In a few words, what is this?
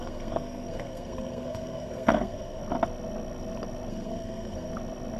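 trolling motor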